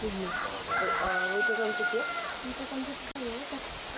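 A rooster crowing once, starting about a second in: one long, level, high call of about a second and a half, over people talking.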